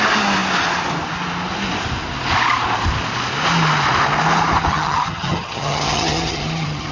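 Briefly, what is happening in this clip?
Lada 2107's 1.5-litre four-cylinder engine revving up and down as the car is driven hard through a rally test, with its tyres skidding and scrabbling on the loose surface in repeated bursts.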